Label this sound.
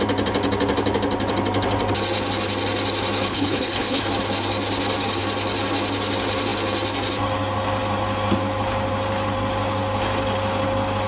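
lathe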